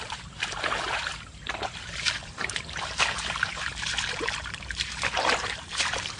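Hands groping through shallow muddy water and mud while feeling for fish, making irregular sloshes and splashes.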